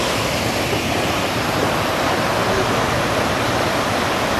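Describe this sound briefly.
Munising Falls, a waterfall plunging down a sandstone cliff, making a steady rush of falling water.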